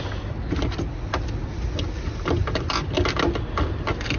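Small clicks and light rattles from handling fishing tackle up close, a jig and its line, bunching together and loudest about three and a half seconds in, over a faint steady low hum.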